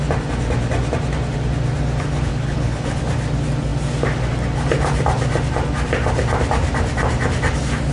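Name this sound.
colored pencil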